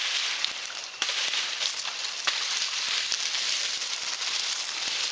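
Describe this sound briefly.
Machete chopping through jungle vegetation: irregular sharp cracks of the blade cutting stems and branches, over a dense high hiss.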